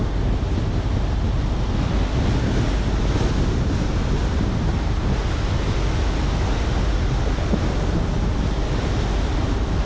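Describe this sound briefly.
Steady rushing of wind and road noise from a car driving along, with no engine note standing out.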